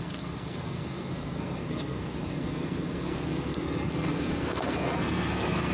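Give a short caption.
A motor vehicle passes by.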